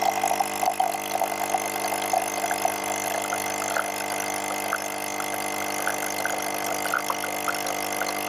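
Nespresso De'Longhi Lattissima Touch capsule machine's vibration pump humming steadily as it brews a lungo. The coffee stream trickles into a mug.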